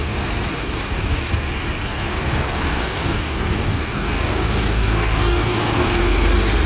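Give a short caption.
Double-decker bus engine pulling away and driving close past.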